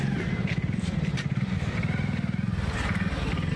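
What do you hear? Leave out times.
A motor vehicle engine running close by, a steady low rumble with faint voices above it.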